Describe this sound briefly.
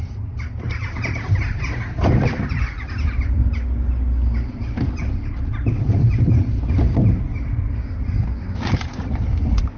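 Hand-handling noise in a car boot as the spare wheel cover, mat and boot contents are touched and moved: rustles and a few knocks.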